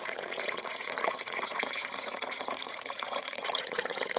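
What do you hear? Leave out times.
Coffee pouring in a thin, unbroken stream into a porcelain cup: a steady splashing trickle of liquid into liquid.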